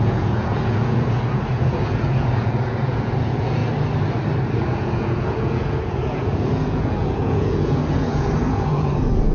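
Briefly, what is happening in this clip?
Race car engines running steadily at speed.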